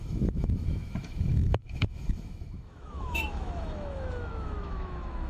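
Low rumble of wind and traffic with a couple of sharp knocks. About two and a half seconds in, an emergency-vehicle siren winds down, its pitch falling steadily over two to three seconds, and a second falling tone follows about a second later.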